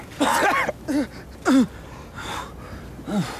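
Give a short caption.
A wounded man's laboured, wheezing breathing.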